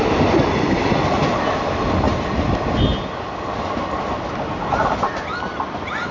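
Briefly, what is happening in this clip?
Passenger coaches of an express train rolling past at speed, wheels clattering over the rail joints.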